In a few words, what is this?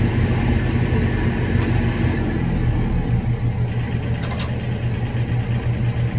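engine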